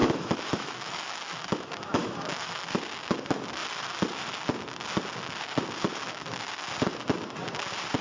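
Fireworks display: aerial shells bursting in rapid, irregular bangs over a continuous crackle.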